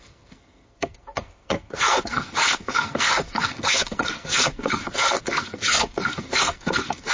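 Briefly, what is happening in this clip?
Drawknife shaving bark and wood from the edge of a hewn log beam.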